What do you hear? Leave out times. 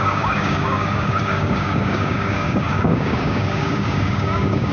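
Disinfectant spray truck running its mist-cannon sprayer, a steady engine drone with a high whine that fades as the truck moves off, over the noise of passing street traffic.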